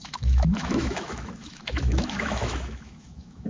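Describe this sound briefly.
Kayak paddle strokes in calm, shallow water.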